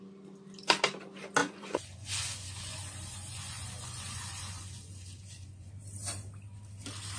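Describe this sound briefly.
Granulated sugar poured from a plastic bag into a plastic ladle, a hiss of falling grains in two runs. Before it come a few sharp clicks.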